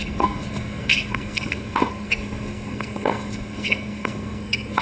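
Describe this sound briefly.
Tennis balls being hit back and forth in a rally.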